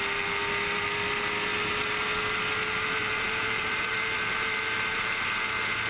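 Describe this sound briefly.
BMW S 1000 RR inline-four engine heard onboard at very high speed over loud wind roar.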